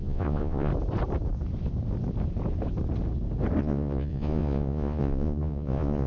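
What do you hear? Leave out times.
Wind buffeting the camera microphone: a steady rumble that swells and eases in gusts.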